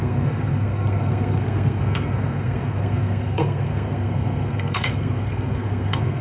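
Metal ladle scooping thin curry gravy from a metal pot into a bowl: liquid sloshing and pouring, with several light clinks of the ladle against the pot. A steady low hum runs underneath.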